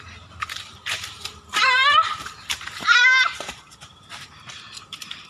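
Two loud, wavering bleats a little over a second apart, typical of a goat, with light crunching of dry bamboo leaves underfoot.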